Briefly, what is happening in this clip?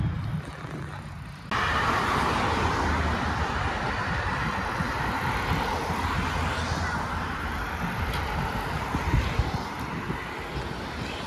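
Outdoor city ambience while cycling along a bike path.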